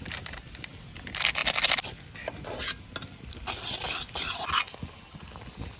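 A metal spoon stirring and scraping macaroni in a steel pot on a portable stove, in three short spells of rapid scraping clicks.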